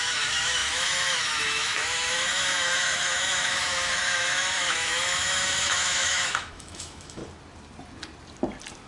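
Battery-powered electric pepper grinder running, grinding peppercorns: a steady small-motor whine with a rasping grind, wavering slightly in pitch, that cuts off abruptly about six and a half seconds in. Faint scattered taps follow.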